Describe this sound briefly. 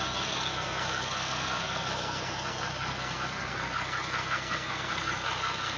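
Ghazi tractor's diesel engine running steadily under load, driving a tubewell pump, over the rush of water gushing from the pump's outlet pipe into a brick tank and irrigation channel.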